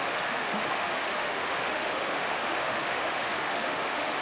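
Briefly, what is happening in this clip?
Steady rush of a shallow river's current flowing over rocks.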